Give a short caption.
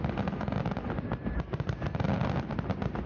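Fireworks grand finale: a dense, continuous barrage of aerial shell bursts, the bangs overlapping with barely a gap.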